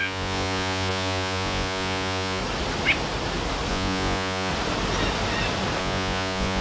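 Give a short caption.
Steady rain falling, an even hiss, with a few short bird chirps.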